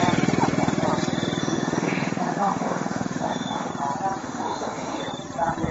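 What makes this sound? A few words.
voices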